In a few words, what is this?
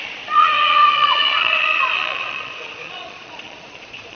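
tennis player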